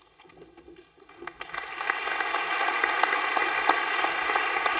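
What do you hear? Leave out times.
Audience applauding.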